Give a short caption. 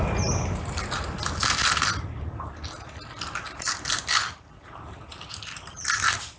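Fresh spinach stems snapped and leaves torn by hand.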